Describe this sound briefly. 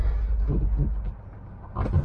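Hands pressing and patting on new wood floorboards and knees shifting on them: scattered short knocks and clicks.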